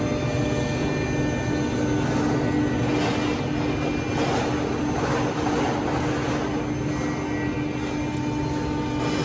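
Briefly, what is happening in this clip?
Woodmaster CNC router spindle cutting grooves in an edge-glued wooden panel, with dust extraction running: a steady machine whine.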